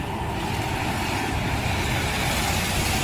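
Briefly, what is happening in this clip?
Twin-engine jet airliner on landing approach with its gear down. Its engine noise is a steady rush that swells as it passes close by.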